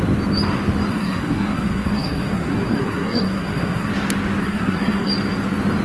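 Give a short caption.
Outdoor ambience in a dry dock: a steady low hum over a low rumble.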